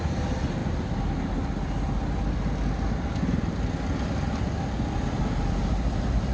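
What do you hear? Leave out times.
Busy street traffic, with motorbikes and cars passing in a steady rumble and a few short horn toots.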